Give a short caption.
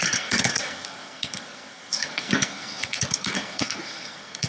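Typing on a computer keyboard.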